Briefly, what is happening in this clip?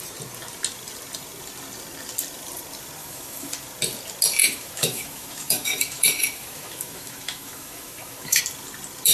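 A small fork clinking and scraping on a plate as food is cut and picked up.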